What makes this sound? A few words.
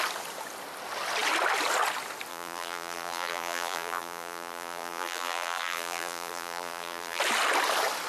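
waves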